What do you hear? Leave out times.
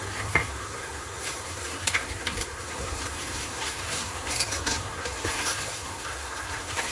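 Kitchen tap running into a sink while dishes are washed by hand, a steady water hiss with frequent clinks and knocks of cups, a glass and bowls being handled and set down.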